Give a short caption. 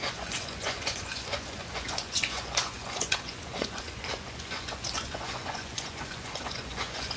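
Close-miked chewing and wet mouth smacks of a person eating kimchi pancake, with many short clicks and a few louder smacks and taps throughout, including chopsticks on a plate.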